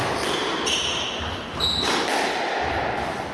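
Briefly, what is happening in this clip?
A squash rally.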